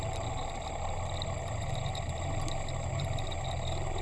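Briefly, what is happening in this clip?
Steady drone of a running motor heard through the water by an underwater camera: a low hum under a constant whine.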